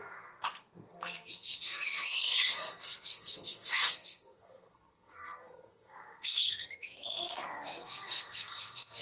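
Asian glossy starling (cucak keling) singing in two long bouts of whistles, chatter and fast runs of repeated notes. The first bout comes about half a second in and the second just past the middle, with short single notes between them.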